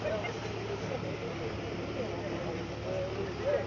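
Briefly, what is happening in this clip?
Vehicle engine idling steadily under people's voices.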